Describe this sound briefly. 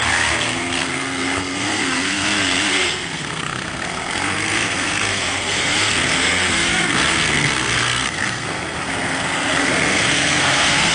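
A pack of motocross dirt bikes racing, several engines revving up and down over one another, growing louder over the stretch.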